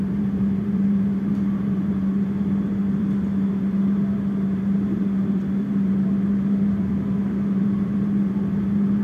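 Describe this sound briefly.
Passenger train heard from inside the coach while under way: a steady hum and rumble.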